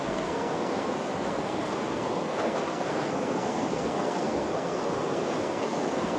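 Fast, shallow river current rushing over a rocky riffle: a steady wash of water noise.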